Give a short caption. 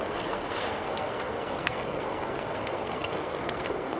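Wind blowing steadily through the trees, an even rushing noise, with a couple of faint clicks.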